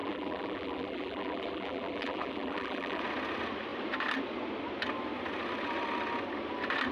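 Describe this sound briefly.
Steady mechanical din of industrial sewing machines running.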